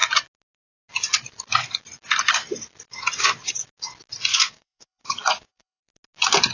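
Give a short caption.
Computer keyboard being typed on: faint keystroke clicks in short bursts of a few keys, with pauses between the bursts.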